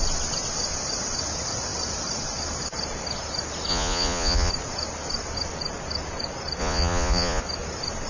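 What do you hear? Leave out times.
Crickets chirping in a rapid, even pulse over a continuous high insect drone, a night-time ambience bed. A few brief low thumps come and go.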